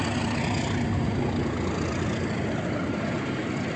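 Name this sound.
diesel locomotive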